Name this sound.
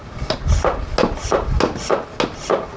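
oil extractor pump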